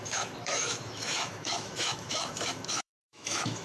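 A wooden spatula scrapes dry semolina around a non-stick pan as it roasts, in quick repeated strokes, about three a second. The sound cuts out completely for a moment near the end, then resumes.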